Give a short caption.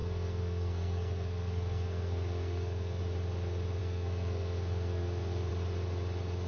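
Single-engine floatplane's piston engine and propeller running steadily in flight, a constant low drone.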